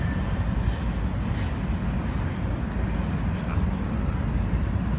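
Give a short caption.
Freight train of tank cars and covered hoppers rolling by, a steady low rumble.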